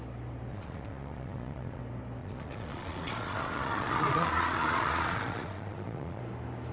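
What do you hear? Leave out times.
A hydraulic passenger elevator (US Elevator SoftTouch, 1997) on a trip between floors.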